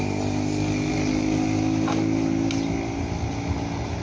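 Engine drone of a road vehicle that has just passed, fading as it drives away over about three seconds, with a couple of faint clicks.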